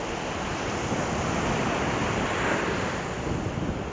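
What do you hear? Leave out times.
Surf breaking on a sandy beach.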